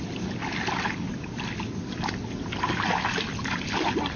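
Shallow muddy water splashing and sloshing as hands grope through it and feet wade, a run of small irregular splashes.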